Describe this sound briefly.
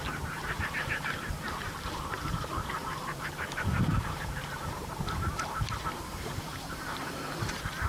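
Waterfowl calling in rapid chattering runs, with a few low thumps on the microphone.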